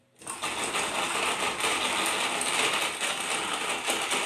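Cosmos countertop blender switched on about half a second in and running steadily, chopping chunks of frozen chicken breast with garlic and ice cubes.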